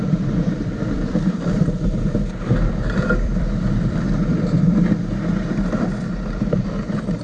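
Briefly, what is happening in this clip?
Steady rushing noise of a dog-drawn rig gliding fast over a packed snow trail, with a low rumble of wind buffeting the microphone.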